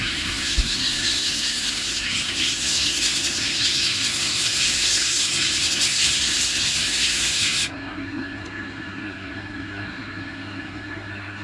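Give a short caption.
Dar wood being shaved and smoothed: a loud, steady hissing scrape of tool or abrasive on the wood.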